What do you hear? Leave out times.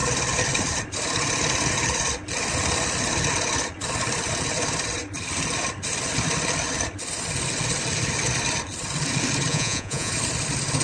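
Wood lathe running with a turning tool cutting into the spinning wood.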